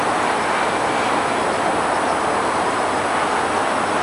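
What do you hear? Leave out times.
Freight train's container wagons rolling along the track: a steady, even noise of wheels on rail as the train runs on.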